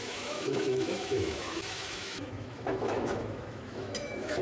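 Soaked Gobindobhog rice going into hot oil and fried onions in a metal wok. A steady sizzling hiss cuts off suddenly about halfway through, followed by scattered clicks and scrapes as more rice is tipped in against the pan.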